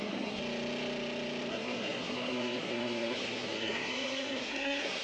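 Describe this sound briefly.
Alfa Romeo 159's supercharged straight-eight racing engine running hard, its pitch climbing slowly as the car gathers speed.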